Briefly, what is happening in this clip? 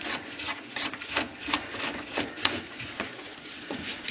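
Irregular clicks and knocks of hands and tools working on a kitchen sink drain's P-trap, over a faint steady hum.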